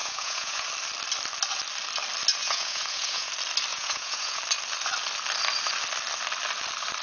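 Ribs sizzling as they sear in a cast-iron dutch oven: a steady frying hiss with scattered small pops and clicks.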